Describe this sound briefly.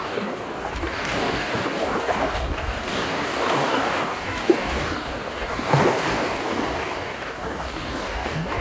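Small Pacific waves lapping and splashing against the rocks and stones of a rocky shore.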